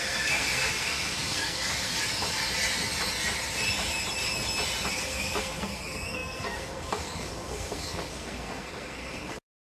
Soundscapes > Urban
Berlin - escalator squeek
I recorded this while visiting Berlin in 2022 on a Zoom field recorder. This is the sound of an escalator at one of the metro stations.